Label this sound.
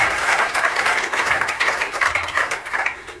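applause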